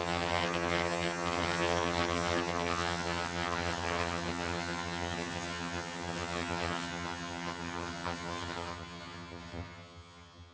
長濱漁港, Changbin Township - In the fishing pier
In the fishing pier, Very large storm day
Zoom H2n MS +XY
Taitung County, Changbin Township, 9 October, 09:18